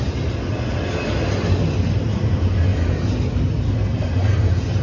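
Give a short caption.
Norfolk Southern double-stack intermodal freight train rolling past close by.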